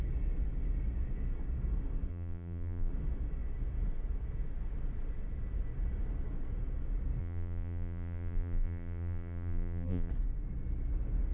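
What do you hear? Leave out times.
Steady low rumble of road and engine noise inside a Suzuki Alto Lapin kei car on the move.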